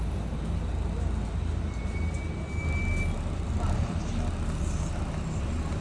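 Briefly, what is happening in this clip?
Volvo B9TL double-decker bus's six-cylinder diesel engine running steadily under way, heard from the upper deck over road and traffic noise.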